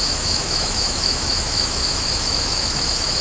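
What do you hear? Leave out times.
A chorus of crickets and other insects trilling steadily in overlapping high-pitched, pulsing songs.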